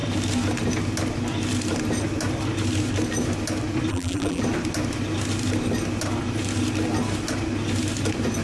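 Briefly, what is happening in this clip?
Small vertical four-side-sealing powder sachet packing machine running: a steady motor hum with regular mechanical clicking as it forms, seals and cuts the bags.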